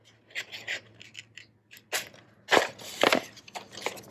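Scissors cutting paper: a series of short, irregular snips, louder in the second half.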